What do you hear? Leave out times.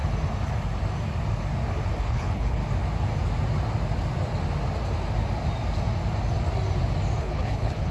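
Steady, even rumbling noise, heaviest in the low range, with no distinct events or voices.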